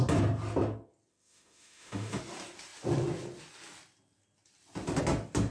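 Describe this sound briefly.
Water splashing into a stainless-steel kitchen sink in several short bursts as a glass flower vase is emptied and handled.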